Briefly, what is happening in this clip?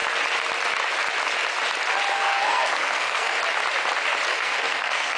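Large crowd applauding and cheering, a dense, steady clapping.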